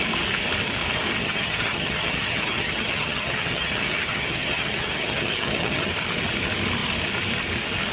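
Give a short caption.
Milkfish and Spanish mackerel pieces deep-frying in a pan of hot oil: a steady, even sizzle.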